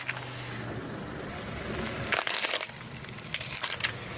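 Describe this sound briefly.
A car tyre rolls over a toy car made of plastic building blocks, the blocks cracking and snapping under the weight in several sharp cracks.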